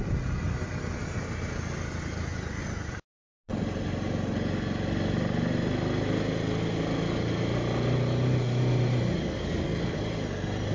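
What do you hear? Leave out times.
Bajaj Pulsar 220F motorcycle's single-cylinder four-stroke engine running steadily on the move, with wind rushing over the microphone.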